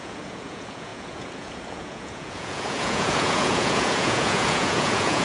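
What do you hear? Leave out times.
Steady rush of a fast mountain river over rocks.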